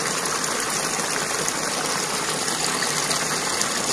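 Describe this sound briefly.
Steady rush of running water from a stream or irrigation channel.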